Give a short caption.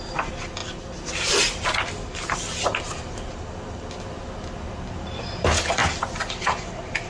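Glossy paper instruction booklet being handled and its pages turned: scattered soft rustles and paper taps, with one louder knock late on.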